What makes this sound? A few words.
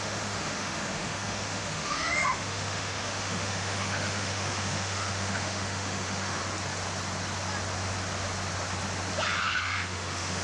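flowing water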